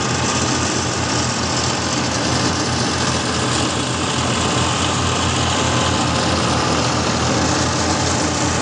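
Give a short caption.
Old John Deere tractor's engine running under load, driving a PTO-driven shredder that chops olive prunings into mulch.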